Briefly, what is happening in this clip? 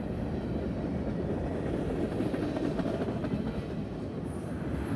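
Union Pacific manifest freight train's cars (tank cars and covered hoppers) rolling past: a steady, loud rumble of steel wheels on rail, with repeated clicks over the rail joints and a faint high wheel squeal.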